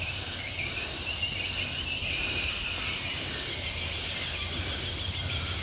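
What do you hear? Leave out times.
Bushland ambience: a continuous high, wavering chirping from wildlife in the trees, over a low rumble.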